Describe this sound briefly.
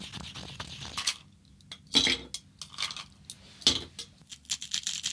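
Close-miked handling of mojito ingredients.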